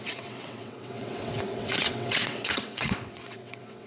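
A deck of cards being shuffled by hand: soft rustling, then a quick run of about half a dozen crisp card flicks about two seconds in.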